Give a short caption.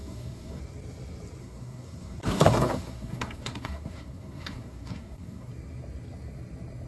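A stainless steel pot of water boiling steadily on the stove.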